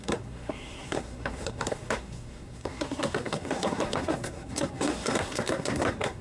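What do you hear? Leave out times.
Gloved hands buffing the glossy plastic shell of a Miele C3 canister vacuum with a microfiber cloth.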